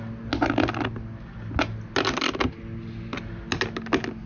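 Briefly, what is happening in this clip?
Sharp metallic clinks and clicks of cart hardware and tools being handled, coming in several short clusters, over a steady low hum.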